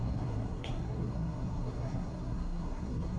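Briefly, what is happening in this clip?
Cat crunching dry kibble eaten from a hand.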